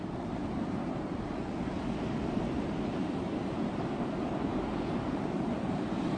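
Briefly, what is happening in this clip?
Ocean surf: waves rushing and breaking, with wind buffeting the microphone.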